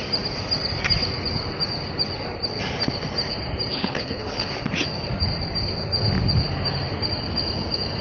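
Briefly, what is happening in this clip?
Insects trilling steadily at a high pitch without a break, with a few short bird chirps here and there.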